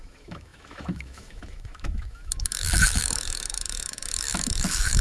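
Water knocking and lapping against the hull of a small boat, with a steady hiss that starts suddenly about two and a half seconds in and cuts off near the end.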